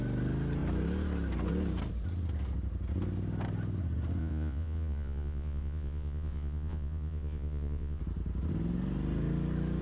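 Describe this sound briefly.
Polaris RZR side-by-side's engine at low speed, its pitch rising and falling again and again as it is throttled up and over rocks, with a few sharp knocks along the way.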